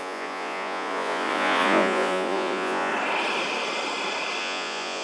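A steady motor drone with faint pitched lines swells to its loudest about one and a half seconds in, then slowly fades.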